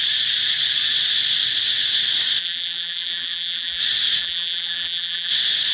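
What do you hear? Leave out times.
A steady insect chorus: a continuous high-pitched buzzing drone that does not let up.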